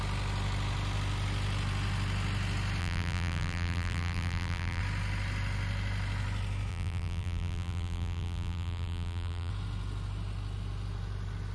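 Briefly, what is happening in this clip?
Sonalika tractor's diesel engine running steadily under load as it pulls a potato planter through the field.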